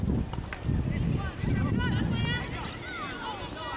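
Distant shouts and calls of field hockey players across the pitch, too far off to make out, with the clearest call about two and a half seconds in. A low rumble runs under them, loudest about two seconds in.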